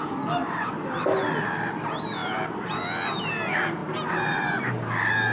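A flock of Caribbean flamingos calling: many goose-like honks overlapping, some rising and falling in pitch, growing denser and stronger near the end. A short sharp knock sounds just over a second in.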